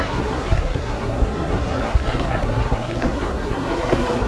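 Wind buffeting the microphone on an open boat deck, with waves washing against the hull and a faint steady hum underneath.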